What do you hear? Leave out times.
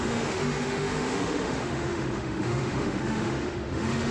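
Grave Digger monster truck's supercharged V8 engine revving hard over and over, its pitch rising and falling as the truck is driven through wheelies and stands on the dirt. The engine eases off briefly a few times along the way.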